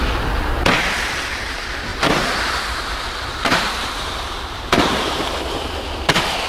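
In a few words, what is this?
Roman candle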